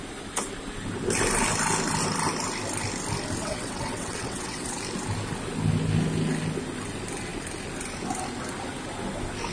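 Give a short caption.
Textile yarn doubling machine running, its winding drum turning a yarn package with a steady mechanical hum.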